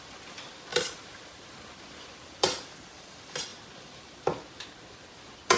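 Light clinks and taps of stainless-steel cookware as pieces of codfish are placed in a skillet: about six short, sharp knocks, irregularly spaced, the loudest near the end.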